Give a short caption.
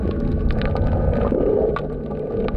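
Muffled underwater sound picked up by a submerged camera: water sloshing and gurgling, with scattered clicks and knocks as fishermen move about and handle a net in shallow water.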